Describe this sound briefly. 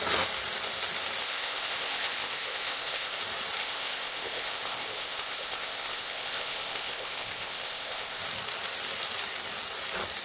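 Diced potatoes and green beans frying in oil and spices in a nonstick wok, with a steady sizzle and the scrape and tap of a metal spatula as they are stirred.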